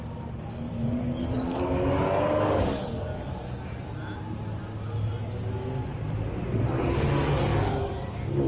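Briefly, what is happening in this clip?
Car engines running at low revs in a slow procession.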